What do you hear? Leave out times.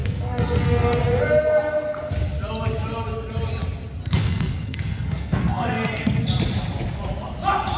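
Several players' voices talking and calling out in an echoing gymnasium, with a volleyball bouncing off the hardwood floor now and then.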